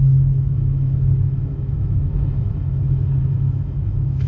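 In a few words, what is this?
engine drone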